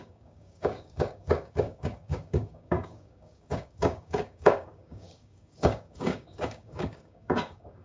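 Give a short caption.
Kitchen knife finely chopping fresh parsley on a plastic cutting board.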